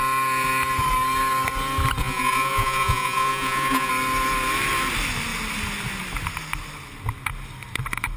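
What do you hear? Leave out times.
Snowmobile engine under throttle while riding.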